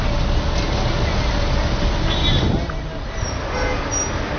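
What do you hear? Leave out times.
City road traffic heard from a bicycle riding among cars, vans and trucks, with a steady low rumble throughout.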